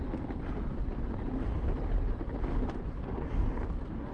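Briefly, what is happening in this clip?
Mountain bike riding fast down a rough trail: tyres rumbling over dirt and rock, with frequent short clattering knocks from the bike over the bumps and heavy wind noise on the microphone.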